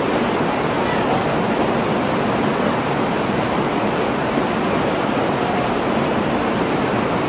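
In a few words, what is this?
waterfall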